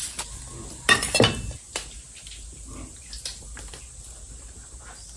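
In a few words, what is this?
rooster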